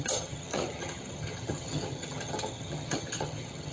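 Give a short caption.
Sharp clicks and knocks of an SSD and its mounting screws being handled and fitted into the metal drive bay of a desktop PC cabinet.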